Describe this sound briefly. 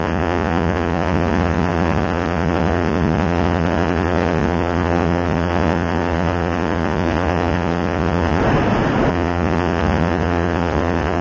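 Steady rush of fast-flowing water in a ditch channel.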